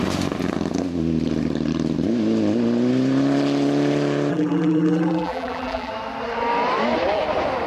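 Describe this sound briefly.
Rally cars racing past one after another.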